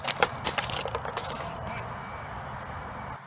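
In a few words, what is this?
man's voice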